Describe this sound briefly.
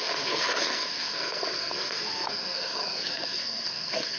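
Steady high-pitched buzzing of forest insects, one unbroken tone.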